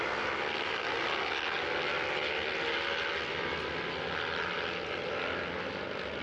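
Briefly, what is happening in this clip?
A pack of racing motorcycles running hard around the circuit, many engines blending into one dense drone whose pitch slowly shifts.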